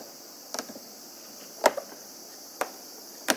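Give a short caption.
Plastic spark-plug access cover on a scooter clicking and tapping as it is pushed back into place by hand.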